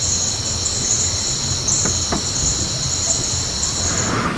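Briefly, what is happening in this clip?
Insect chorus in rainforest.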